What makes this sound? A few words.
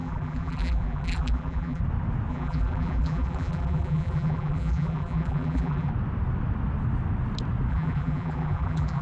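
golf shot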